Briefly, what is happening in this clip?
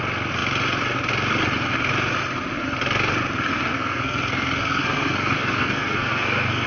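Dual-sport motorcycle engine running steadily under way on a dirt trail, heard from on board the bike.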